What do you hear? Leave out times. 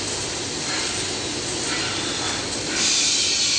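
Large industrial drum fan running.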